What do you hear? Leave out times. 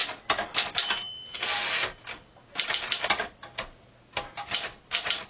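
Typing on a 1949 Moskva Model 2 manual portable typewriter: fast runs of sharp key and typebar clacks broken by short pauses.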